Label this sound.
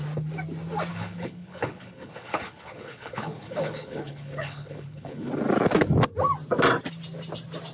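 shovel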